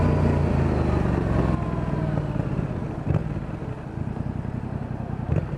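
Yamaha XSR700's parallel-twin engine and exhaust running under way, picked up by a mic in the rider's back pocket. About one and a half seconds in, the engine note sinks and grows quieter as the bike eases off and slows. Two short knocks sound later on.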